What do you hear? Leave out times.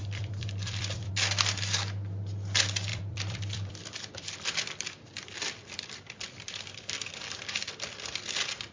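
Baking paper crinkling and rustling in irregular bursts as hands press and stretch pide dough out across a paper-lined baking tray.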